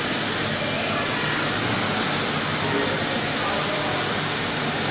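Large gantry CNC machining centre running, a steady mechanical whir as its spindle head travels along the gantry, with a thin high whine coming in about one and a half seconds in.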